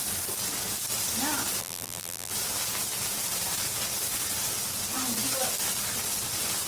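Food frying on a hot cooking surface: a steady sizzle with fine crackles, with faint voices at a few moments.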